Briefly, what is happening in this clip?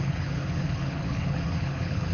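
A motor vehicle engine idling steadily, a constant low hum with no change in speed.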